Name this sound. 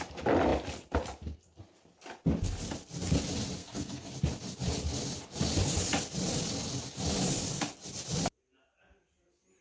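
paint roller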